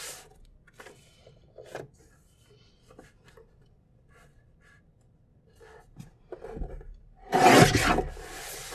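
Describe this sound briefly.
Paper trimmer cutting through printed planner sheets.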